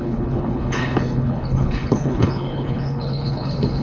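Outdoor ambience: a steady low hum, with a few faint high chirps like small birds and a single knock about two seconds in.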